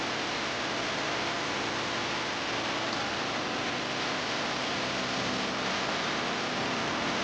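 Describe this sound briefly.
Glacial-fed mountain river rushing in white water over boulders.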